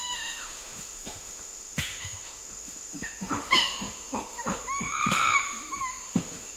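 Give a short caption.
Chimpanzee calls over a steady high insect drone of the forest.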